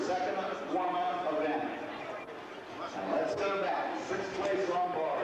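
Indistinct voices talking, a man's among them, with no clear words.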